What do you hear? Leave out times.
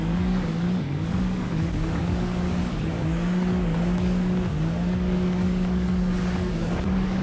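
Yamaha jet ski engine running under throttle, its pitch rising and settling again and again as the throttle is worked through turns, over a rush of wind and spraying water.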